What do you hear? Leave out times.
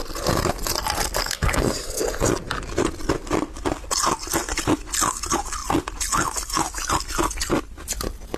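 Hard, clear ice cubes being bitten off a frozen block and crunched between the teeth.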